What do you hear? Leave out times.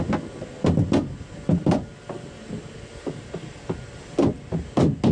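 Irregular knocks and taps from a bulkhead panel being handled and pressed into place inside a fiberglass hull.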